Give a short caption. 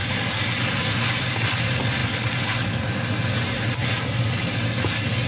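Green beans and minced pork sizzling in a hot wok as they are stir-fried, with a spatula scraping and tossing them now and then, over a steady low machine hum.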